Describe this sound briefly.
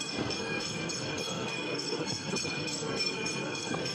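Level-crossing warning bells ringing steadily.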